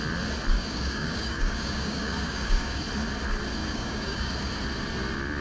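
Dirt bike engine, heard from on the bike, revving up and down as it rides a motocross track. Short low thuds come through about once a second.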